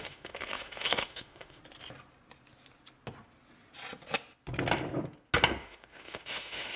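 Painter's tape being pulled off the roll and torn, with rustling handling noise: irregular bursts of ripping and crinkling broken by a few sharp clicks.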